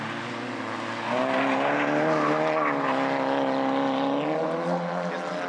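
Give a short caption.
Rallycross hatchback race cars' engines revving hard, their pitch climbing and dropping over and over as the drivers go through the gears and lift off.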